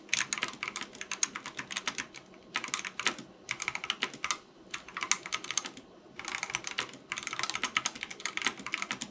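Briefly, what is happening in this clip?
Typing on a Monstargear Ninja71 mechanical keyboard fitted with C3 Equalz x TKC Banana Split linear switches, the board sitting directly on a wooden desk with no desk mat.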